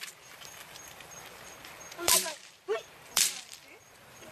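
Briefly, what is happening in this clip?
Party snaps (bang snaps) thrown onto the asphalt road, each going off with a sharp pop; five pops at uneven intervals, the last one weaker.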